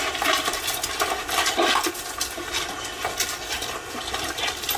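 A dog and another pet scuffling over a food bowl: scattered small clicks and rustles over a steady hiss, with one short animal cry about a second in.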